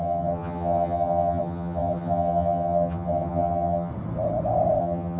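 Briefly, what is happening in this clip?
Spotted dove cooing.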